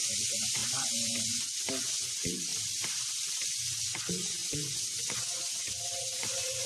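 Pork belly slices sizzling on an indoor grill pan: a steady hiss of frying fat with scattered small pops and crackles.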